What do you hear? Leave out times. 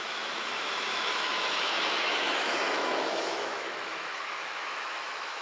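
Valtra tractor engine running under load, pulling a four-furrow reversible plough through clay soil.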